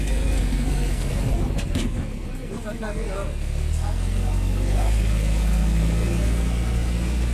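Vehicle engine running under load as it climbs a rough dirt road, heard from the open back with a heavy low rumble and wind and road noise. The engine note rises a little about halfway through, and a couple of knocks from jolts come about one and a half seconds in.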